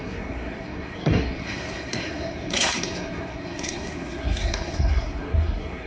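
A sharp knock about a second in as a plastic syrup bottle is set down on a stone countertop, then a short crinkling tear as a straw's wrapper is ripped open, followed by soft low bumps of handling near the end.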